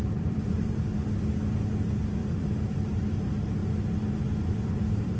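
Steady roar of a Boeing 787-10's jet engines heard inside the cabin, with a steady low hum running under it.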